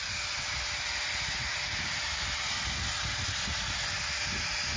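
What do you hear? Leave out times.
Angle grinder with a cutting disc cutting through a moped's metal frame: a steady motor whine under a harsh hissing screech from the disc biting the metal. It lets up briefly a few times as the disc is repositioned.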